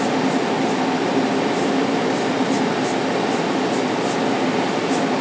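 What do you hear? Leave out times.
Steady low room hum, with faint, rapid scratching of an oil-paint brush working on a linen panel.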